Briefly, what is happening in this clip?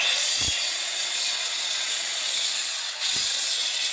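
Hasston marble cutter, fitted with a 4-inch saw blade, cutting through a wooden board.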